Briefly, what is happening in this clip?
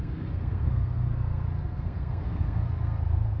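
Motorbike engine running with wind and road noise, heard from the rider's seat as the bike rides through town streets.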